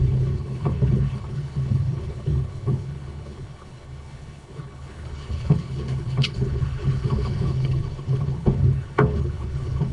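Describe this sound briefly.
Boat's Volvo D4-225 diesel running under a low rumble, with water washing along the hull and the splashing of a hooked yellowfin tuna thrashing alongside. Several sharp knocks stand out.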